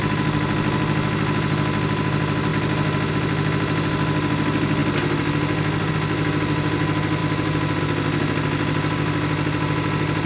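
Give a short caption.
Mitsubishi MT372 compact tractor's two-cylinder diesel engine running.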